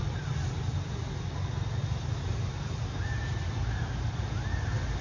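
Outdoor forest ambience: a steady low rumble with a few faint, short whistled animal calls, one right at the start and two more about three to five seconds in.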